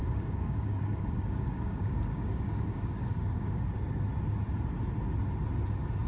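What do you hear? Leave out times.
Cabin noise of a Boeing 737 MAX 8 on final approach, heard from a seat beside the wing: a steady low rumble with a faint steady whine from its CFM LEAP-1B engines.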